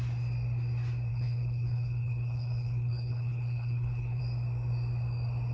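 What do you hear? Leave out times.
Harbor Breeze Lakeside II ceiling fan motor running with a steady, even low hum. It is stuck on low speed by a bad capacitor.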